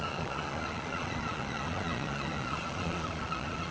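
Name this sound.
surf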